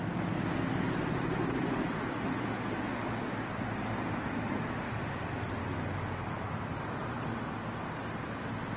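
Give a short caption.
Road traffic noise.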